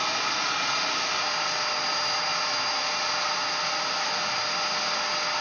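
IKAWA Home hot-air coffee roaster's fan running hard, blowing air through the roast chamber to cool the freshly roasted beans: a steady rushing with a faint high whine.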